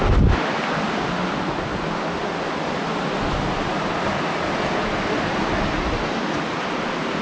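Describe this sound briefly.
Flowing water rushing steadily.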